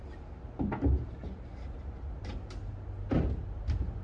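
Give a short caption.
Knocks and thumps of a plywood lift basket with an aluminium frame and half-inch plywood floor and sides, as someone kneeling inside shifts about and handles its frame.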